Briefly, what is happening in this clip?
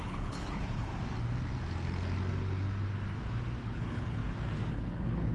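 Road traffic: vehicle engines and tyre noise running steadily, with a continuous low rumble.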